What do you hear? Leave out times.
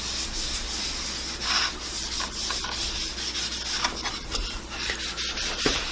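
Cloth rag rubbing butcher block oil into a sanded cedar board: faint, soft wiping strokes with a few light clicks.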